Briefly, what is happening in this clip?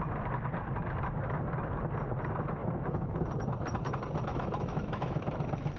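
Ravine Flyer II wooden roller coaster train climbing its chain lift hill: a steady low rumble of the lift chain under rapid, even clacking.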